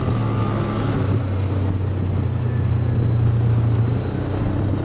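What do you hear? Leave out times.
Engines of a group of vintage scooters and motorcycles riding in convoy: a steady low engine drone, with engine notes rising and falling as riders open and close the throttle.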